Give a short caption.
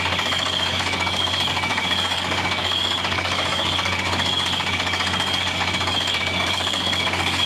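Water well drilling rig running steadily under load: engine and drilling machinery with a dense, rapid rattle and a steady high whine on top.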